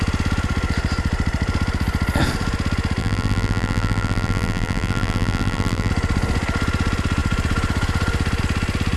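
Jawa 42 motorcycle's single-cylinder engine running steadily while riding, heard close up from the bike, with an even throb.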